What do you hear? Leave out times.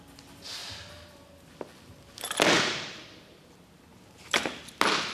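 Barbell and foot impacts on a lifting platform during a split jerk.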